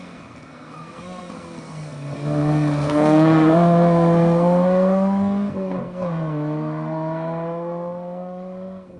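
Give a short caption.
Historic rally cars driven hard through a hairpin and away, engines revving up and falling back at each gear change.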